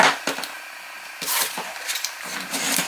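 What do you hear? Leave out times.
Handling cardstock and a roll of double-sided score tape on a tabletop: scattered taps and short paper rustles as the tape is pulled from the roll and pressed onto the card.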